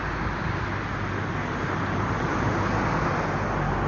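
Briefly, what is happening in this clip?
A car passing by on the road.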